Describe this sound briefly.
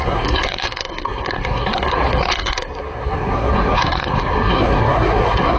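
Riding noise picked up by a camera mounted on a Cannondale bicycle: wind buffeting the microphone and a steady rumble from the tyres on the paved path.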